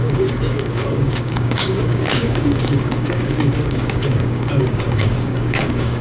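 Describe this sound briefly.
Topps Chrome baseball cards being flipped through by hand, each card slid off the stack: soft clicks and snaps of card against card, with a couple of louder snaps, over a steady low hum.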